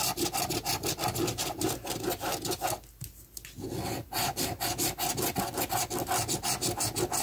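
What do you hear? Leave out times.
Scratch-off lottery ticket being scratched with a round scratcher disc: rapid back-and-forth scraping of the coating.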